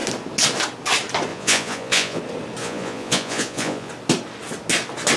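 Footsteps scuffing on a concrete floor and light knocks as a portable air compressor is wheeled back into place: an irregular string of short scuffs and clunks, two or three a second.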